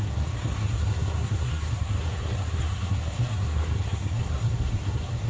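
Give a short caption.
Steady cabin noise on the flight deck of a Dassault Falcon 7X business jet in descent: a low, even rumble of airflow and engine hum.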